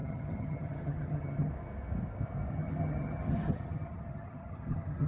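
Rumble of an approaching Class 66 diesel freight locomotive, still some way off, with a steady high whine over it and two brief hisses.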